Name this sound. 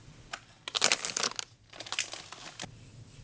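plastic packaging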